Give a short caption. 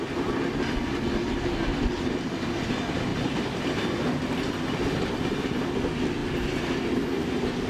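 Railway train running on the track.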